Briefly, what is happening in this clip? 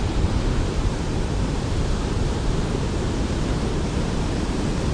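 Ocean surf on a sandy beach.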